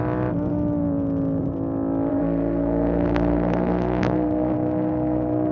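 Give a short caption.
KTM 890 Duke R's 889 cc parallel-twin engine pulling hard at speed. Its pitch climbs and drops again and again as the throttle opens and closes, with a few abrupt breaks in the note.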